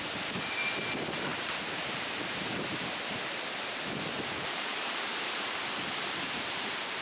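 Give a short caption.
Torrential thunderstorm rain falling in a steady, dense hiss.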